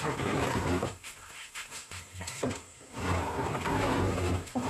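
Hard plastic scraping and knocking as the lid and tub of a twin-tub washing machine are handled, in two stretches: one at the start and a louder one about three seconds in as the round lid is pressed into place.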